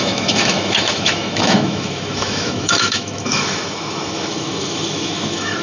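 Sharp clicks and knocks of hands and a screwdriver on a clothes dryer's top panel: a couple of clicks about a second in, a short knock, then a quick triple click about three seconds in.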